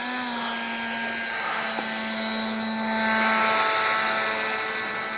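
Electric motor and propeller of a radio-controlled model paramotor whining steadily in flight, with a slightly wavering pitch. It grows louder about three seconds in as the model passes overhead, then eases off.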